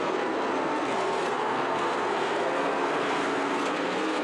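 Several sportsman modified dirt-track race cars with GM 602 crate small-block V8 engines, racing together under power. Their engines make a loud, steady, overlapping drone that does not let up.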